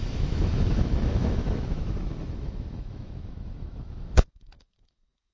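Onboard sound from a camera in the nosecone of a Big Bertha model rocket: a loud rushing noise of the C6-3 motor's burn and the airstream during the climb, fading over about four seconds. Then a single sharp bang as the motor's ejection charge fires, followed by a few faint clicks and much quieter sound.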